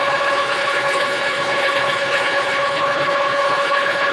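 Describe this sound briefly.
Metal lathe taking a hand-fed radius cut on a steel chipper-drum shaft, the cutting tool squealing in the cut with a loud, steady, high-pitched tone.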